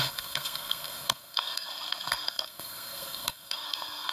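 Camera's autofocus motor whirring in two stretches as the lens hunts for focus, with a few sharp handling clicks.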